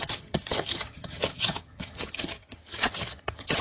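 Parchment paper crinkling and rustling in irregular crackles, along with disposable gloves rubbing, as hands press and squeeze a lump of warm nougat on the paper.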